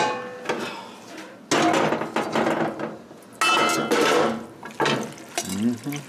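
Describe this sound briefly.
Stainless steel pot lid handled and a utensil stirring in a pot of cooked collard greens: metal clanks and clatters of lid and spoon against the pot.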